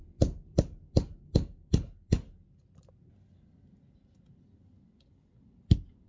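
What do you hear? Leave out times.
Hammer strikes on a rivet-setting punch, setting copper rivets and burrs through a leather strap on a steel block.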